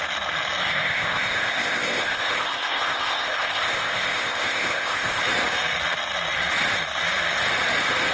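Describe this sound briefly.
Onboard sound of an HPI WR8 Flux brushless electric RC rally car driving, heard from a camera mounted on the car: a steady rush of wind and tyre noise, with a faint motor whine rising and falling as the car speeds up and slows.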